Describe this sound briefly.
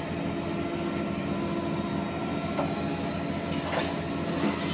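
Fishing boat's engine and deck machinery running with a steady low drone, with a few short knocks and clatters of gear on the deck.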